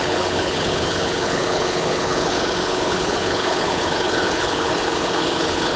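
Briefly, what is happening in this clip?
John Deere 4066R compact tractor's diesel engine running steadily while the tractor drives up with its front-loader pallet forks.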